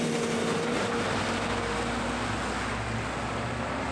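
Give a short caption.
Gritter lorry driving past on a slushy road.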